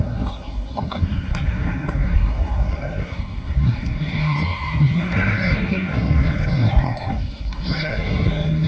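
A flock of sheep bleating, many calls overlapping, some low-pitched and some high-pitched.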